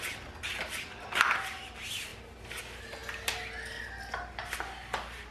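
Playing cards being dealt from a blackjack shoe onto a felt table: a string of light clicks and soft slides at irregular intervals, the sharpest about a second in.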